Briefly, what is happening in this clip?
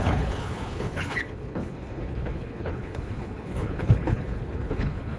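Passenger carriages of a steam train running over jointed track, heard from an open carriage window: a steady rumble with wheels clattering over the rail joints. Brief high squeals from the wheel flanges recur several times as the train takes tight curves.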